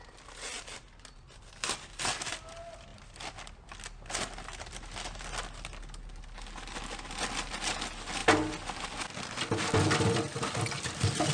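Paper sack of lump charcoal being rustled and handled, then the charcoal tipped out, clattering into a steel fire pit: a loud first crash about eight seconds in, followed by a dense clatter of lumps that stops shortly before the end.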